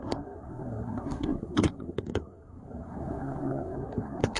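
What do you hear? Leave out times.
Helicopter hovering overhead.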